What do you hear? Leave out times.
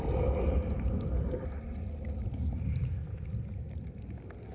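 Hot tub jets churning the water, heard underwater.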